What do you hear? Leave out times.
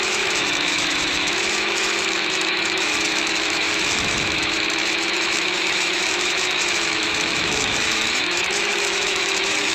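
Eachine H8C mini quadcopter's brushed motors and propellers buzzing loudly and steadily, heard up close through the drone's own camera microphone.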